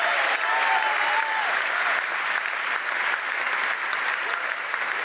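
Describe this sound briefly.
Large audience applauding steadily.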